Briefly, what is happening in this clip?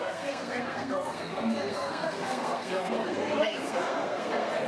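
Crowd chatter in a hall: many people talking at once, no single voice standing out.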